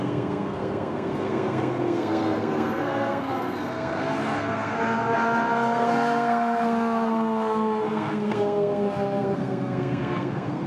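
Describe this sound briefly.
Race cars at speed on a road circuit, among them a C6 Corvette Z06's 7.0-litre LS7 V8 with a track cam.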